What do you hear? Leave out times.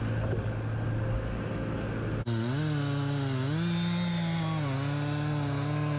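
Chainsaw engine running under load.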